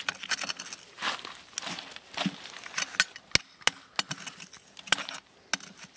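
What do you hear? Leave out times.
Farrier's pincers levering a steel horseshoe off a hoof. The sound is an irregular run of sharp metallic clicks, creaks and scrapes as the shoe and its nails are worked loose.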